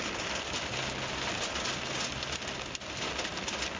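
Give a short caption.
Extremely heavy rain pouring down in a steady, dense hiss, with a low rumble coming and going underneath.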